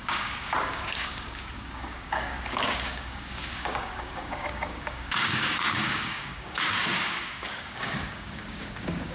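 Workshop handling noises: scattered knocks and bumps, with two louder, harsher noisy bursts about five and a half and six and a half seconds in.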